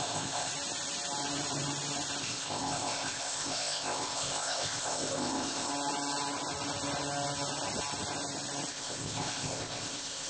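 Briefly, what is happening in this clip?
300 W pulsed laser cleaner running as it strips paint and rust off bare metal: a steady electrical hum with a high hiss over it.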